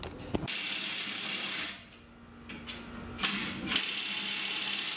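Ratchet wrench working bolts on the truck's rear suspension during a rear lift install, in two runs of about a second each, one near the start and one near the end, with a sharp clack in between.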